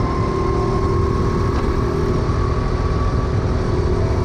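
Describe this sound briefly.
Rental go-kart engine at full throttle around a lap, heard from the driver's seat.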